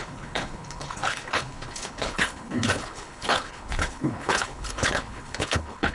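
Footsteps crunching on a rough path: irregular sharp crunches, two or three a second.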